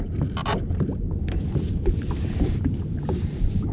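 Low, steady outdoor noise of wind and water around a small fishing boat on open water, with no engine tone, and a few faint clicks and knocks.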